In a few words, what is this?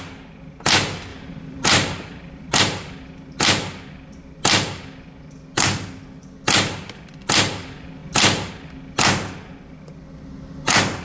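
rifle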